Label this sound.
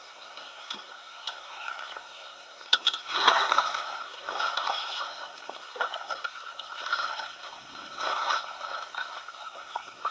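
fish splashing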